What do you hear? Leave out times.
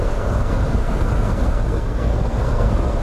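BMW R1250 GS boxer-twin adventure motorcycle riding a gravel track at a steady speed. Its engine and tyre noise sit under a steady, deep wind rumble on the bike-mounted camera's microphone.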